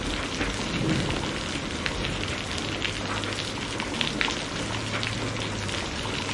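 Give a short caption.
Steady rain falling with many fine drop ticks, over a low, wavering rumble of distant thunder.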